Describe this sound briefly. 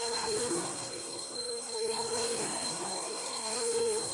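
Bissell Helix Power Force upright bagless vacuum cleaner running while it is pushed back and forth over carpet. Its motor whine holds steady, while a lower hum rises and falls in pitch with the strokes.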